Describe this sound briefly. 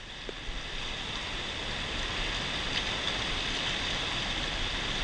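Fast river water rushing and splashing past the side of a drift boat, a steady hiss that starts after a moment of silence and slowly grows louder.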